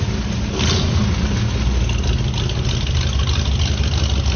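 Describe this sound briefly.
Rat rod truck's engine running steadily.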